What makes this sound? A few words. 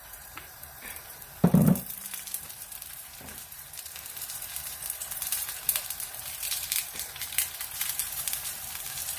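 frying oil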